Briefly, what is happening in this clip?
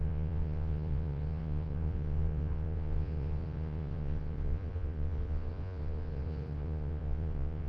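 A ship's engines running steadily under way, heard as a low drone inside the wheelhouse.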